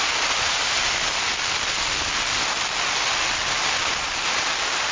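Heavy rain lashing down steadily on the fabric of a small tent, heard from inside, a dense hiss that swells slightly now and then.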